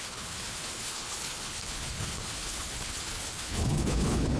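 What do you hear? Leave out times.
Thunderstorm recording: rain hissing steadily.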